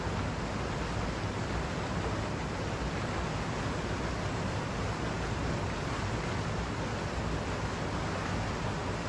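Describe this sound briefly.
Mountain stream rushing over rocks in whitewater cascades, a steady even rush of water.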